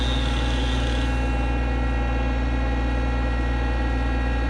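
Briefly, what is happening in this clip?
Chainsaw engine idling with a steady low drone, holding one pitch throughout, with a few short stretches of higher hiss that start and stop abruptly.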